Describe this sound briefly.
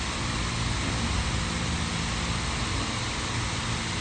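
A steady low hum with a faint hiss, like a motor or fan running in the background.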